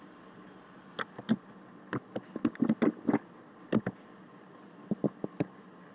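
Computer keyboard keys clicking as a six-digit code is typed: an uneven run of taps, thickest near the middle. A few more clicks follow near the end, the last a mouse click on a Submit button.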